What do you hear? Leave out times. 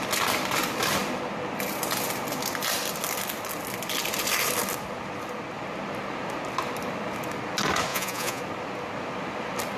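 Hands handling a bread roll and sandwich fillings on a cutting board.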